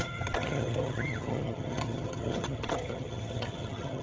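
Skateboard wheels rolling on asphalt with a steady low rumble, broken by two sharp clacks of the board, about half a second in and again near three seconds in.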